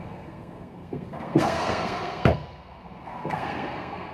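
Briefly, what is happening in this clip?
Racquetball rally in an enclosed court.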